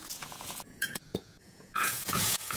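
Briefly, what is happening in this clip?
Kitchen food-prep handling: a long string of sharp clicks and knocks from utensils and containers, with stretches of rustling and scraping.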